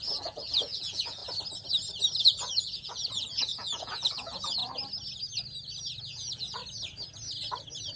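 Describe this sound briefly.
A brood of week-old chicks peeping continuously, many high, short cheeps overlapping.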